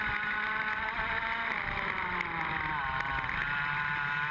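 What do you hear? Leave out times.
Iame X30 125cc two-stroke kart engines at racing speed, heard from onboard. The revs climb steadily along the straights and fall away as the karts brake into corners.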